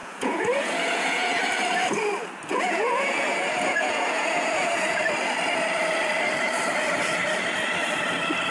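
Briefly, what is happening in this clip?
Electric motor and gearbox of a battery-powered kids' ride-on Raptor quad running with a steady whine.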